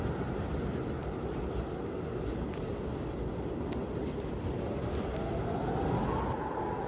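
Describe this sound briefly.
Storm sounds.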